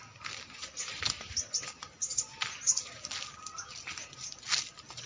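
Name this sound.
dry vegetation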